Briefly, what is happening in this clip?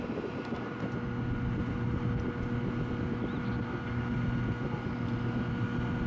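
Steady machinery hum on an airport apron beside a parked Boeing 737-800: a constant high whine throughout.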